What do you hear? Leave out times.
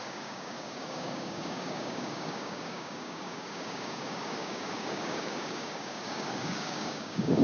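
Ocean surf breaking on a sandy beach, a steady wash of waves that swells and eases.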